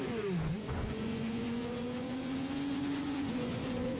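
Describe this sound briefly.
Car engine revving hard, its pitch climbing and dropping through gear changes.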